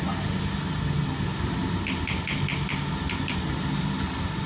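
Building-site noise during bricklaying: a steady low rumble, with a quick run of about seven sharp, ringing clinks starting about two seconds in.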